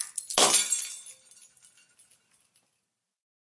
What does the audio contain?
Lightbulb Break 2
A lightbulb being dropped and broken.